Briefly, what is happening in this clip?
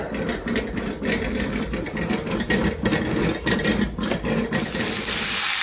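A low rumble with scattered clicks.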